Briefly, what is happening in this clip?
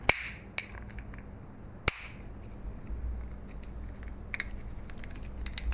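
Handling of a small plastic calculator battery pack as it is fitted back together.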